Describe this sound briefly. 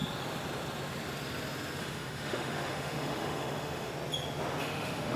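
A steady low mechanical hum with swells of vehicle noise rising and falling a few times, and a few short high chirps.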